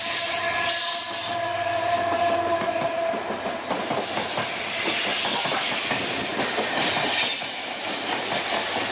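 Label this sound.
train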